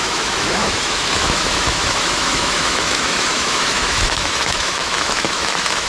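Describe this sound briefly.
Steady rain falling, with many separate drops ticking over a constant hiss.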